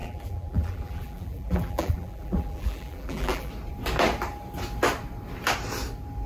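Soft footsteps on a hardwood floor, about six steps a half-second to a second apart, over a faint steady hum.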